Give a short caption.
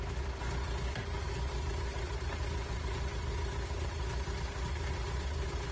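Kawasaki Zephyr 1100's air-cooled inline-four engine idling steadily.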